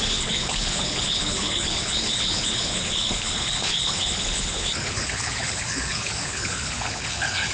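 Insects chirping outdoors at night, a faint, steady, rapidly pulsing chirr that stops abruptly about five seconds in, leaving only faint low background noise.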